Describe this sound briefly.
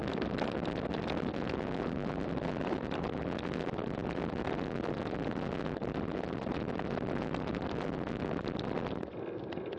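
Road bike rattling and juddering over cobblestones, picked up by a Garmin VIRB action camera mounted on the bike: a loud, continuous clatter of rapid small impacts mixed with wind on the microphone.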